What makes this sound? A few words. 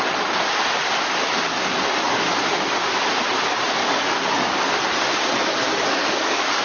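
water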